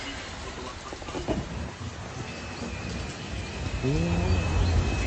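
Thunder rumbling: a deep rumble that builds from about one and a half seconds in and is loudest in the last two seconds.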